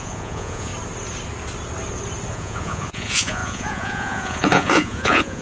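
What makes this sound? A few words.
coconut grater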